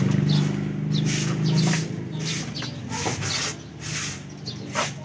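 Repeated short, hissy swishes of a stick broom (walis tingting) sweeping a floor, several strokes a second. For the first two seconds a louder, low, steady droning hum sits under the strokes, then fades out.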